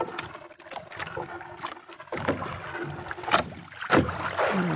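Wet monofilament gill net being hauled by hand into an outrigger fishing boat: irregular knocks, rustles and water splashes as the net comes over the side.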